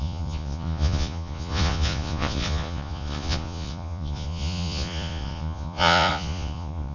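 Eating sounds: small wet clicks and smacks of chewing and finger-licking from fried chicken, over a steady low hum. About five and a half seconds in there is one brief, louder rush of noise.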